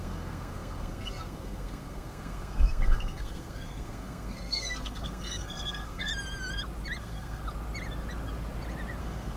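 African wild dogs, adults and pups, giving short high-pitched squeaks and twittering chirps in scattered bursts, busiest in the middle, as the pups beg at the adults' mouths. A low dull bump sounds about two and a half seconds in.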